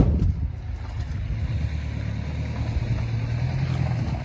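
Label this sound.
truck door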